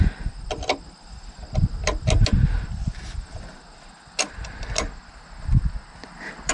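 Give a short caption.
Steel wrenches clinking on a carburetor's fuel-line fitting as it is loosened: a scattered series of sharp metal clicks and ticks, with dull knocks and bumps between them.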